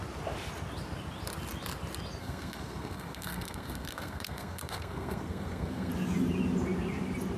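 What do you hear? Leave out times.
Banana flower florets being pulled apart by hand and cut on a boti blade.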